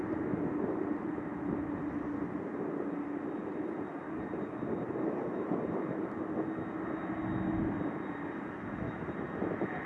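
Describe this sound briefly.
McDonnell Douglas MD-11F freighter's three Pratt & Whitney jet engines running at taxi power: a steady rushing noise over a low steady hum.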